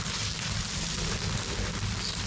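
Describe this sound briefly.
Small wood campfire crackling steadily, with scattered sharp pops.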